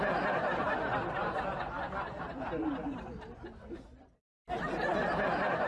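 A group of people laughing and chattering. It stops about four seconds in and starts again a moment later.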